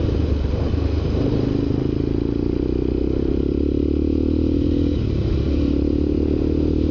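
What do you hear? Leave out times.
Motorcycle engine running continuously as the bike rides along a dirt road, its note rising and falling a few times with the throttle, over a steady low rumble. Occasional short knocks and clatter come from the bike jolting over the rough, rutted surface.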